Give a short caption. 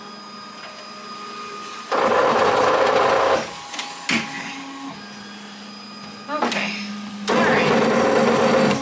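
Ricoma EM1010 ten-needle embroidery machine running a trace of the design outline.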